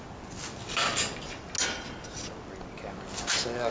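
Steel trolley frame and handle clinking and rattling as they are handled, with a sharp metallic click near the middle.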